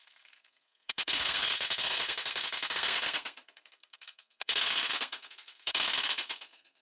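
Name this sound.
BB gun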